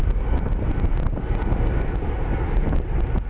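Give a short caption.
Strong wind buffeting the camera's microphone: a loud, deep, unsteady rumble with crackling gusts.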